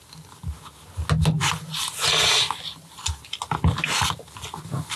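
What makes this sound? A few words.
LEGO bricks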